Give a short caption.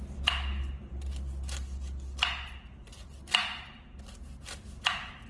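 Knife chopping through noni fruit.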